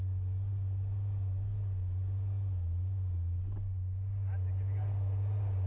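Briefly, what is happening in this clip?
Engine of a vintage Toyota Land Cruiser driving slowly off-road, heard from inside the cab.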